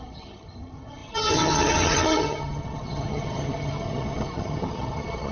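Indian Railways locomotive horn giving one loud blast about a second in, lasting about a second. It is followed by the steady rumble and wheel clatter of the passenger coaches running past.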